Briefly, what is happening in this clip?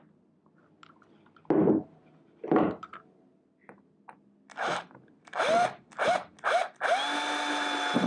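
Cordless drill-driver driving small self-tapping screws into the hardboard edge of an upholstered armrest cover: a few short trigger spurts, the motor rising in pitch.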